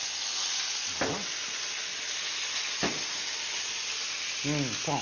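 Scallops searing in a hot pan with a steady sizzle as saké is poured in to deglaze.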